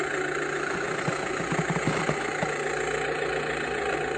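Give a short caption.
Kyosho Blizzard RC snowcat's electric motor and drivetrain running steadily as it drives its tracks through snow.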